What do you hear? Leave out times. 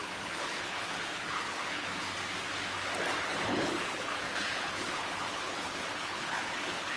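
Hot spring water pouring steadily from a spout into a stone bath, with water lapping and sloshing as a bather wades through the pool.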